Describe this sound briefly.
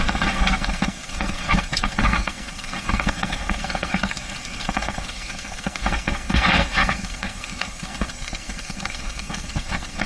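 Mountain bike ridden over rough dirt singletrack, heard through its bike-mounted camera: the camera rattles and clicks constantly in its mount, over a steady rush of noise, with a few louder knocks from bumps.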